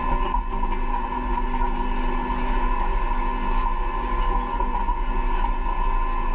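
John Deere 1990 CCS drill at work, pulled through a field while seeding: a steady mechanical running noise with a constant whine over it.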